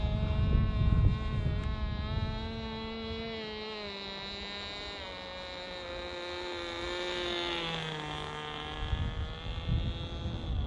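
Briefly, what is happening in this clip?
Motor and propeller of a Mini Super RC plane flying overhead.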